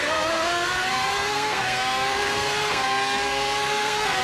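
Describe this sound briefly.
Ferrari 412 T2's 3.0-litre V12 Formula 1 engine heard onboard.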